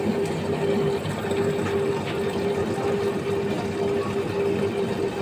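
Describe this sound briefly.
Ecosoft water vending machine running its pump with a steady hum while a thin stream of water pours into a large plastic bottle.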